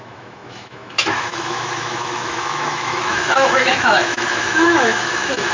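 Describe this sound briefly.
KitchenAid tilt-head stand mixer motor running steadily while its beater mixes food colouring into a bowl of cream cheese buttercream.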